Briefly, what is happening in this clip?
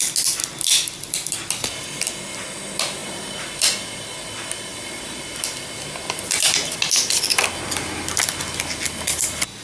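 Plastic backing film and adhesive pull tabs on a replacement phone battery crinkling and crackling as they are peeled and pressed on by hand, in short scattered crackles and clicks.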